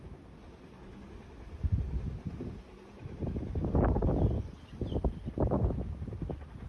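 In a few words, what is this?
wind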